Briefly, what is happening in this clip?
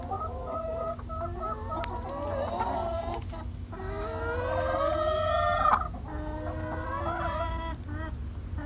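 A flock of hens clucking and squawking.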